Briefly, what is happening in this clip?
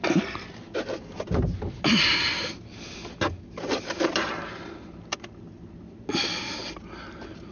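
Handling noise from sealing a foil-taped kitchen exhaust duct: irregular rustling and scraping in short bursts of noise.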